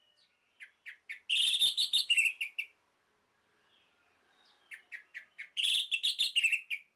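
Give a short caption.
Orange-headed thrush singing.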